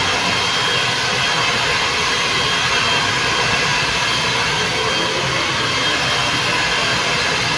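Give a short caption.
Handheld hair dryer blowing steadily, a constant rushing noise with a thin high whine. Indistinct voices sound faintly beneath it.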